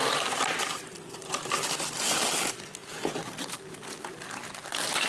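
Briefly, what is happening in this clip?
Plastic bags crinkling and rustling as small metal nuts and bolts are tipped out into a plastic tub and the bagged parts are handled, with scattered sharp clicks of hardware landing.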